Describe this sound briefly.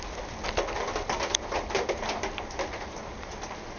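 Heavy thunderstorm rain from a squall line falling steadily, with a dense spatter of drops hitting nearby surfaces.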